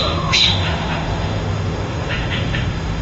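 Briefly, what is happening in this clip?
Songbird chirps.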